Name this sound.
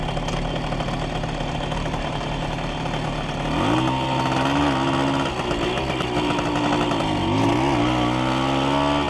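moped engine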